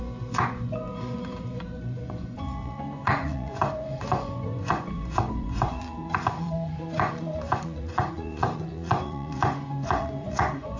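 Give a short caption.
Chef's knife chopping garlic cloves on a wooden cutting board: three separate chops, a pause.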